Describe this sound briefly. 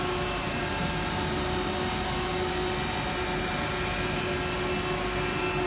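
uPVC profile extrusion line running: a steady machine drone with a constant hum, broken by a few brief high squeaks.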